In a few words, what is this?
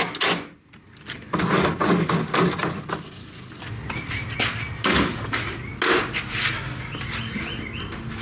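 table saw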